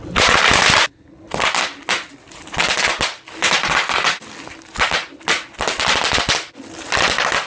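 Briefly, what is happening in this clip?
Bubble wrap popping and crackling under the wheels of a self-balancing hoverboard, in dense bursts with short pauses between them.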